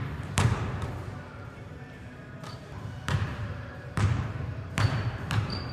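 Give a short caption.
A basketball dribbled and bouncing on a hardwood gym floor in irregular runs, each bounce echoing through the big hall. A few short, high sneaker squeaks come in between.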